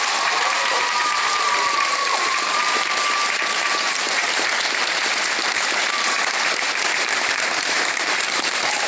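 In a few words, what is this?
applause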